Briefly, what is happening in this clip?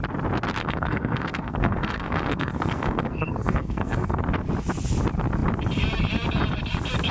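Heavy wind buffeting the microphone over the steady running of a motorboat's engine and water rushing past the hull, as the boat crosses choppy sea.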